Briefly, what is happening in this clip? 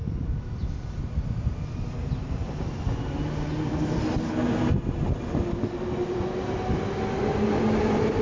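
Silver electric commuter train of Tsurumai Line subway type running close by on the rails. Its traction motors whine steadily higher in pitch as it picks up speed, over the rumble and clatter of the wheels.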